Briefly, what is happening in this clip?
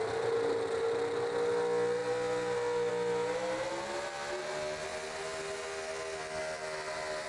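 A modified pulling pickup's engine at full power as the truck drags a weight-transfer sled.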